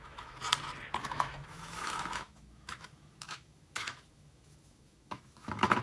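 Small plastic IC sockets and pin-header strips being picked up, slid and set down on a wooden workbench: scattered light clicks and scrapes, with a short rustle in the first half and a quick cluster of clicks near the end.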